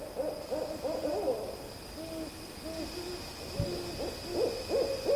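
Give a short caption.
Owl calls: runs of quick hoots, each note rising and falling in pitch.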